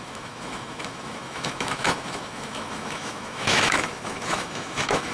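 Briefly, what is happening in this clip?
A cat crunching dry kibble.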